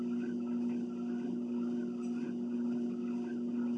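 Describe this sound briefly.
Treadmill running with a steady motor hum.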